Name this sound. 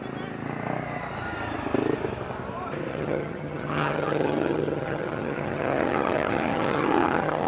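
motorcycle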